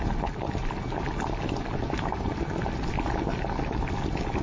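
Bak kut teh pork-rib soup boiling in its bowl over a metal burner stand: a steady dense run of small bubbling pops and gurgles.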